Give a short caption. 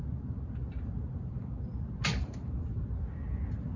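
A grey squirrel scrabbling onto the rim of a copper jug from a planter.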